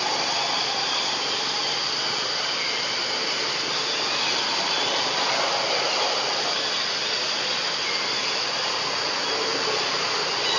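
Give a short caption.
Steady high-pitched drone of insects in a forest, over a hiss.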